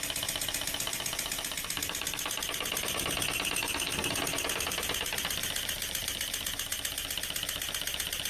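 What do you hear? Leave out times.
Small aluminium single-acting oscillating-cylinder model engine running fast on compressed air, a rapid even chuffing of exhaust puffs, one per turn, with air hiss.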